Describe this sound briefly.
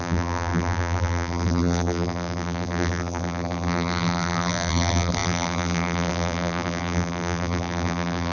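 City street traffic picked up by a smartphone's built-in microphone: a steady hum of road noise.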